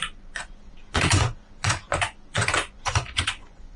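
Typing on a computer keyboard: about a dozen separate keystrokes in irregular clusters, some in quick pairs, as a few words are typed.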